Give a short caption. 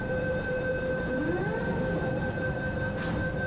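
MTR K-Train door-closing warning.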